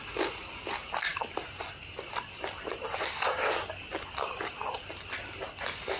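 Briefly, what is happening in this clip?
Biting and chewing meat off a beef bone, close to the microphone, with irregular sharp clicks and short bursts of chewing noise.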